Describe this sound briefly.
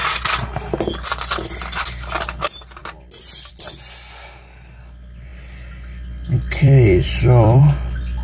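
Small metallic clicks and rattles of a lock cylinder's parts being handled and taken apart.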